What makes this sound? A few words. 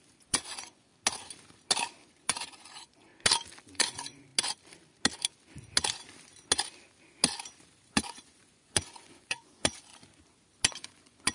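pick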